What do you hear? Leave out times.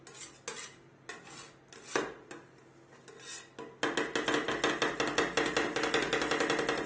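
Steel spatulas scraping and tapping on the frozen steel pan of a rolled-ice-cream machine as they spread a milky ice cream base, in irregular strokes.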